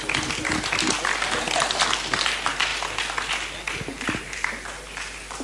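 Audience applause, faint and scattered, thinning out gradually.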